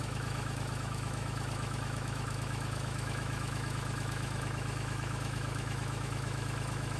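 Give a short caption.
Kubota tractor's diesel engine idling steadily, close up.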